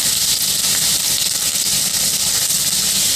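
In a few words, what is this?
frying garlic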